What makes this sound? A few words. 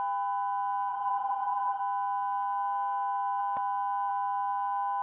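test tone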